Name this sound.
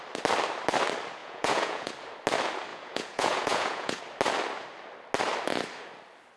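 fireworks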